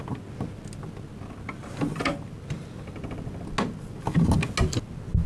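Scattered plastic clicks and rustles as an 8-pin PCIe power cable connector is worked into a graphics card's power socket, with a sharper knock about five seconds in.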